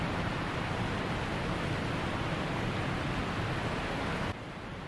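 Steady rushing road and wind noise inside a moving passenger van. It drops to a lower level about four seconds in, then cuts off.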